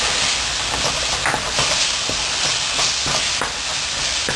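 Onion, tomato and ground-spice masala sizzling in oil in a non-stick frying pan, with a steady hiss, while a wooden spatula stirs it, giving scattered scrapes and taps against the pan.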